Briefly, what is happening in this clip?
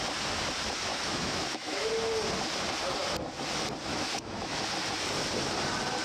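Steady splashing and churning of water from a swimmer doing front crawl in an indoor pool.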